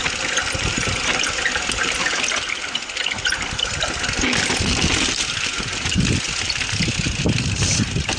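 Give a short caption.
Mountain bike (Norco Range) riding downhill.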